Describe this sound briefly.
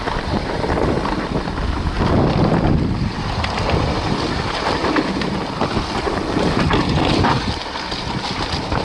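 An electric mountain bike descending a rough dirt trail: wind buffeting the action-camera microphone over the rumble of the tyres, with frequent knocks and rattles from the bike.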